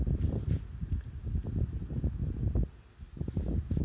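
Wind buffeting a phone's microphone while walking outdoors: an uneven low rumble with irregular thuds, easing briefly about three seconds in.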